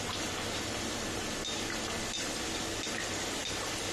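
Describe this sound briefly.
Chandrakala pastries deep-frying in oil in a steel kadhai over a medium flame.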